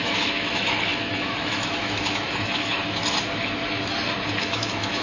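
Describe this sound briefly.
Espresso machine steam wand hissing steadily into a stainless steel milk pitcher, steaming and frothing milk for a cappuccino, with a faint steady hum beneath.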